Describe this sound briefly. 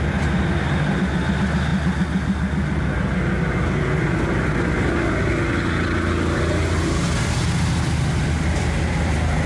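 Diesel railcar train pulling out of the station past the platform, its engines running under power with a steady low drone.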